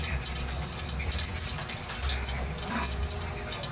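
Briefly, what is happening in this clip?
Hot oil crackling and popping in a large aluminium wok.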